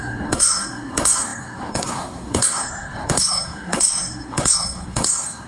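A 9mm Glock pistol fired about ten times at a steady pace, roughly one shot every two-thirds of a second. Each shot is followed by the clang and ring of a steel target being hit.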